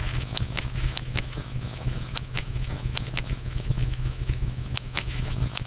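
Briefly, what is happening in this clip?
Computer mouse button clicking: about ten quick pairs of sharp clicks at irregular intervals, over a faint steady hum.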